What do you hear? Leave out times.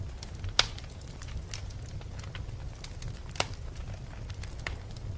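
Fire crackling: a steady run of small pops and snaps over a low rumble, with about four louder pops spread through.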